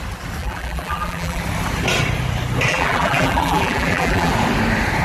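Loaded Hyundai 5-ton dump truck's diesel engine running as the truck slows and pulls off the road onto dirt. There is a sharp clack about two seconds in and another just under a second later, followed by a few seconds of hiss.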